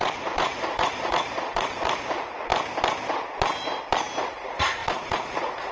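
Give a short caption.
Handgun firing in rapid pairs of shots, about twenty shots in all.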